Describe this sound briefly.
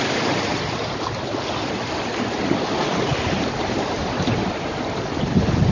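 Small lake waves washing against the shore and jetty, a steady wash of water.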